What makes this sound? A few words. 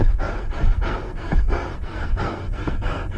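breathing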